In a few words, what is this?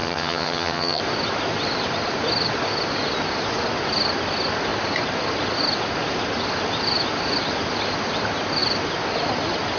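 insects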